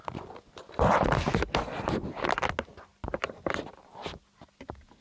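Handling noise: rustling and scraping, loudest in the first half, then a string of sharp clicks as the camera is moved and set down and hard plastic LEGO parts knock on the table.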